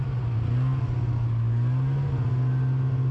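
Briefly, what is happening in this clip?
Snowmobile engine idling.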